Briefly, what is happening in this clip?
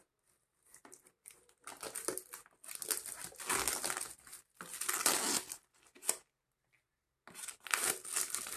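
Clear plastic shrink wrap being picked at, torn and peeled off a cardboard box, crinkling in short bursts.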